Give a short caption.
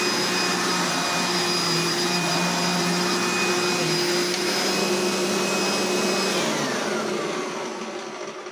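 Eureka Bravo II 12-amp upright vacuum cleaners running in two turns.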